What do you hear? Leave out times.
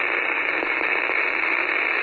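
Radio static.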